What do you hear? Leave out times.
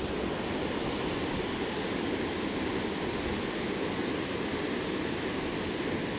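Steady rush of river water pouring over a low-head dam and churning below it.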